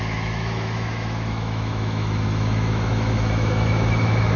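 Deutz-Fahr 70 hp tractor's turbocharged diesel engine running steadily under load while pulling a harrow through tilled soil, growing a little louder as the tractor approaches.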